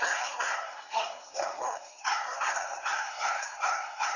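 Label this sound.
dog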